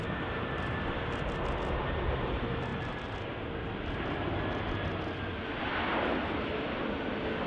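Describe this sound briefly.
Airliner engines running loud and steady, with faint whining tones that sink slowly in pitch.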